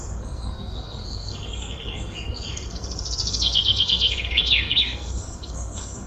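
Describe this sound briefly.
Outdoor birdsong over a steady background hiss.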